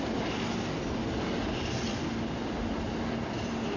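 Hankyu electric commuter train standing at a platform, humming steadily with a faint held low tone from its onboard equipment.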